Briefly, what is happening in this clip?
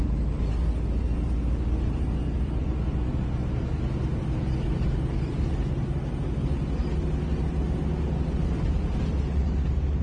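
Detroit Diesel engine of a Flxible Metro transit bus running steadily with no exhaust tip fitted, a loud low rumble heard from inside the passenger cabin.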